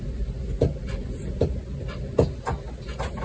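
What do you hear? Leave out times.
Felt-tip marker writing cursive on paper.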